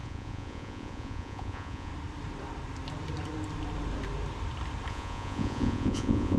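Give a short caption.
Metal ladle stirring thickening sauce in a large pan.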